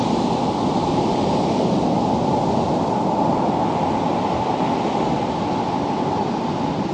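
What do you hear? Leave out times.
Ocean surf: a steady rushing wash of waves.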